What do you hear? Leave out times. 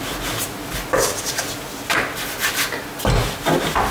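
Wooden rolling pin rolling out yeast dough on a floured countertop, with hands pressing and smoothing the dough: soft rubbing broken by several short knocks of the pin and hands on the counter.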